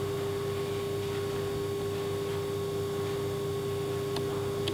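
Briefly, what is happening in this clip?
A steady electrical-sounding hum holding one constant tone, with a few faint taps and scuffs from climbing on steel pallet racking.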